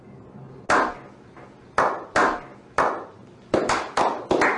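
A few people clapping slowly and unevenly: separate single claps, each with a short echoing tail, about a second apart at first and quickening near the end.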